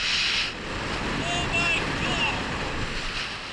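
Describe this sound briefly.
Wind rushing over a body-worn camera's microphone during a bungee jump's free fall and rebounds.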